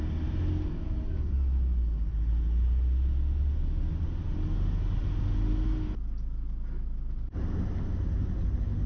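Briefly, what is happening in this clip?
Low, steady rumble of a moving vehicle.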